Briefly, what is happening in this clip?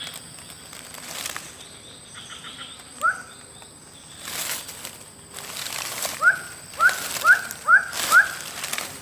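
Rustling and scraping as a wire-mesh fish trap is handled in dry leaf litter.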